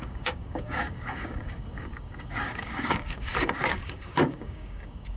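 Plastic pry tool scraping and levering at a 2017 Hyundai Elantra's plastic license plate light housing to pop it out of the body, with scattered small clicks. One sharp click, the loudest sound, comes near the end.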